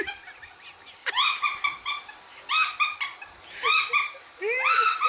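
High-pitched, squealing laughter from a young man in about five breathless shrieks, roughly a second apart.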